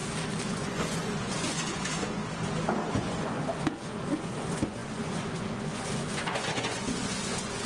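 Sweet and sour fried chicken sizzling and crackling in a large hot wok as sauce is ladled in and the pieces are tossed, with the scrape and clatter of the metal ladle and paddle. A steady low hum runs underneath.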